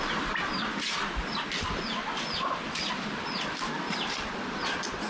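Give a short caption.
Birds calling: many short, sharp chirps scattered over a steady background hiss.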